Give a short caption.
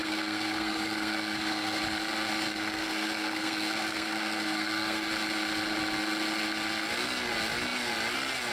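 Small model-aircraft engine in a Hangar 9 P-51 Mustang running steadily at idle on the ground.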